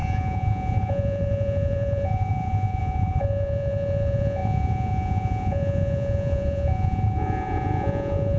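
Railway level-crossing warning alarm sounding a slow two-tone high-low signal, each tone held for about a second: the crossing is closed for an approaching train. Underneath is a steady low rumble of idling traffic, and near the end a horn sounds for about a second.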